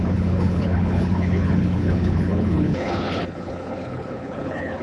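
Steady low hum of carnival machinery that cuts off about three seconds in with a brief hiss, leaving fainter steady tones, amid crowd chatter.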